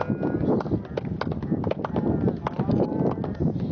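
Spectators clapping in scattered, uneven claps, several a second, with voices calling out: applause for a goal just scored in a youth soccer match.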